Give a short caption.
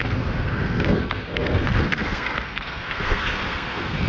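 Hockey skate blades carving and scraping the ice in repeated strides, with sharp clicks of the stick on the puck and wind buffeting the helmet-mounted camera's microphone.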